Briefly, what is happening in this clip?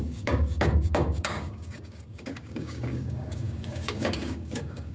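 Irregular metallic clicks, knocks and scraping from work at the 904 TorqueFlite automatic transmission's shift linkage under a car, over a low steady hum.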